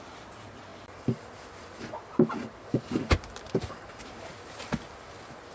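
Scattered knocks and soft thumps of flatbread-making: a wooden rolling pin, a dough board and hands at work by a clay tanoor oven. The loudest is a sharp knock about two seconds in, with a quick cluster of smaller knocks just after.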